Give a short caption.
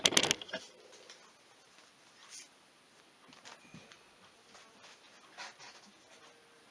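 Vinyl decal and its backing being handled at a workbench.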